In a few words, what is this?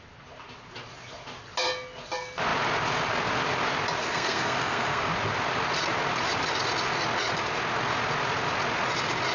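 sizzling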